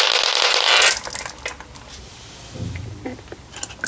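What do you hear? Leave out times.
Dozens of glass marbles rolling down a wavy wooden marble-run track and clattering into a heap between wooden blocks: a dense, rapid rattle of clicks on glass and wood.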